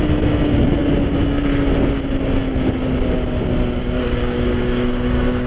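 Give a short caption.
Benelli 302R motorcycle's parallel-twin engine under way on the road, its pitch climbing and falling several times as the rider opens and eases the throttle. Heavy wind rush on the microphone runs underneath.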